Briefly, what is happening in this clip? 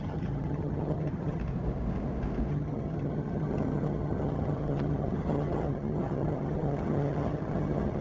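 New York City subway train running along the track: a steady, loud rumble of wheels and rails.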